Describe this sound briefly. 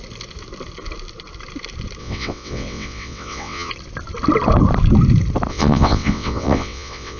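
Water sloshing and bubbling around a snorkeler's camera held underwater, muffled, with scattered clicks and three louder splashing bursts.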